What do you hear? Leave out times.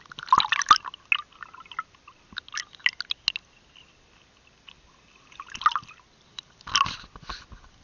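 Water sloshing against a waterproof camera case at the surface, with irregular clicks, knocks and crackles as the case is handled and bumped.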